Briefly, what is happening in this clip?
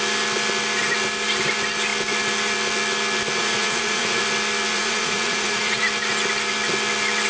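Electric motor of a homemade wheel-spinning stand running steadily with a constant whine, turning a freshly painted steel wheel.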